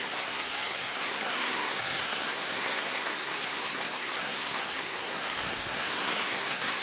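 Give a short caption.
Heavy rain pouring down, a steady even hiss with no let-up.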